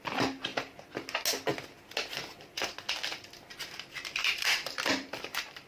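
Black latex twisting balloons being tied and twisted by hand: irregular short, sharp sounds of rubber rubbing and stretching, loudest in a cluster about four and a half seconds in.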